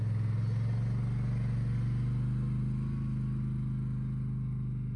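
Polaris Sportsman Touring 1000 XP ATV's twin-cylinder engine running with a steady low note as the quad pulls away at a gentle pace, growing a little fainter after about three seconds as it moves off.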